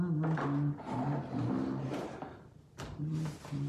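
A man's low voice with unclear words, alongside rustling and handling of a nylon backpack, with a short click about three seconds in.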